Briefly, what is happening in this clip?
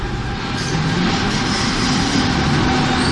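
Berlin U-Bahn train pulling out of an underground station, getting steadily louder as it gathers speed and its cars run past.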